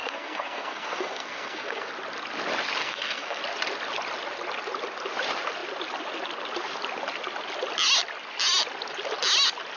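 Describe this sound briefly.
A spate river running high, its water rushing steadily over stones.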